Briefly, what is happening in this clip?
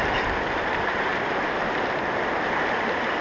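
Fast-flowing mountain river rushing over rocks and rapids: a steady, unbroken roar of moving water.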